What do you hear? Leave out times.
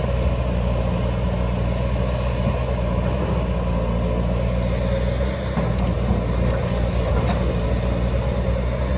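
Caterpillar 320D2 hydraulic excavator's diesel engine running steadily as it swings and digs in limestone.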